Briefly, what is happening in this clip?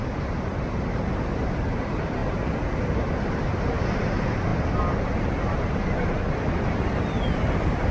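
Heavy surf breaking over shoreline rocks: a steady, dense roar of waves and churning white water, growing slightly louder.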